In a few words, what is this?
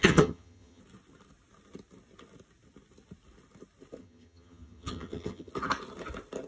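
scouring pad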